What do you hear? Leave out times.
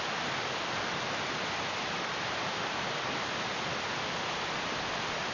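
Steady rush of a creek, an even hiss of running water.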